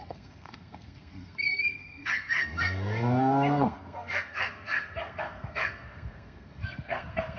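Cow mooing: one long call about two and a half seconds in that rises and then falls in pitch, with shorter, higher-pitched calls before and after it.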